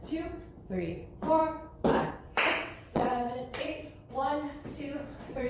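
A woman counts dance beats aloud while dancing in cowboy boots on a tile floor. Two sharp hand claps come about two seconds in, a little over half a second apart.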